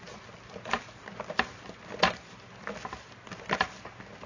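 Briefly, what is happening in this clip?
Hands tossing oiled, seasoned burro banana fries in a plastic bowl.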